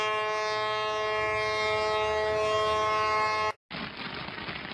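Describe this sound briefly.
Several horns sounding together in a steady, held chord over the rushing splash of a cargo ship sliding sideways off its slipway into the water.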